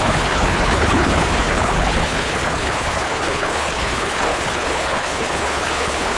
Cerezales del Condado, León, España - Puente del río Porma
El río Porma, desde el puente. Zoom H6, X/Y.